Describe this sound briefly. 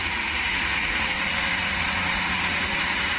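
Honda CBR600RR inline-four sport bike running at road speed, heard from a camera mounted on the bike: a loud, steady rush of wind and road noise over the engine's hum.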